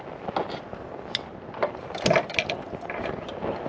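A wiring harness loom being pulled loose and handled in a car's engine bay: its plastic connectors and clips click and clatter irregularly, with a burst of louder clatter about two seconds in.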